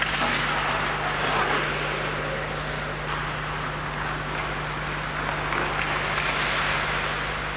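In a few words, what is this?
ice skates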